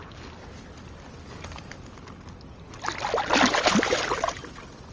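Water splashing loudly for about a second and a half, starting about three seconds in, over a faint background of lapping water.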